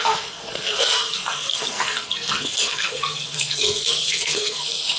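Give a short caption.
Rice being washed by hand in an aluminium pot: water sloshing and splashing.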